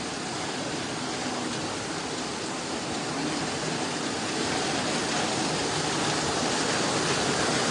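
Steady rushing noise of heavy typhoon rain and fast-flowing floodwater, growing slightly louder.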